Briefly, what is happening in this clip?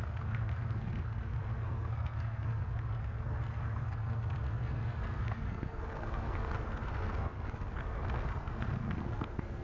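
Heavy wind buffeting the microphone throughout.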